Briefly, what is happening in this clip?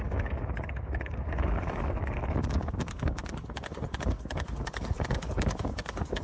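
Carousel ride running.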